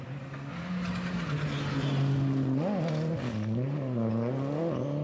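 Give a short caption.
Rally car driven hard on a gravel stage, its engine running at high revs.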